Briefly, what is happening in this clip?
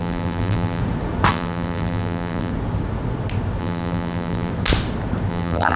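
Dark chocolate bar with a crunchy pistachio-kunafa filling being broken open: three sharp snaps.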